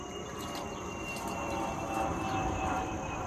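Low engine rumble with a faint hum on top, slowly growing louder.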